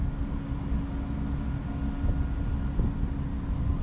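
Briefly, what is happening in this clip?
Wind rumbling on the microphone on a cruise ship's open upper deck, over a constant machinery hum.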